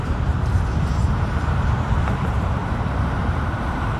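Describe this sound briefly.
Boeing 737 jet engines running as the airliner moves along the airfield: a steady roar with a constant high whine.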